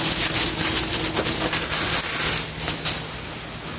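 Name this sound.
pine needles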